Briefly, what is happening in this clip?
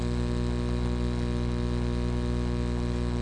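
Steady electrical mains hum picked up by the recording microphone, a ladder of even, unchanging tones with faint hiss.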